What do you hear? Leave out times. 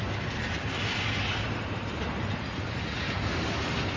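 Freight train rolling past: steady noise of steel wheels running on the rails.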